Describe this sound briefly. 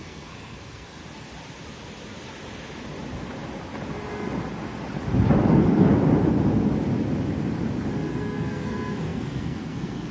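Thunder rolling: a low rumble builds.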